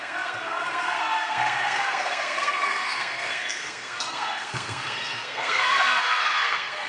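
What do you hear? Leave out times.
Indoor volleyball rally: a volleyball is struck and bounces several times, sharp slaps and thuds amid players' voices calling out across the gym.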